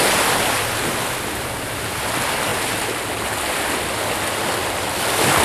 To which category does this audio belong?
Soundscapes > Nature